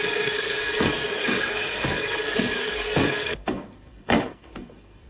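Alarm clock bell ringing loudly and steadily, cutting off suddenly about three seconds in. A few dull knocks follow, spaced about half a second apart.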